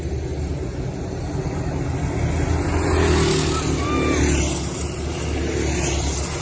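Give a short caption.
Small single-cylinder Predator kart engines buzzing as a pack of go-karts laps a dirt oval.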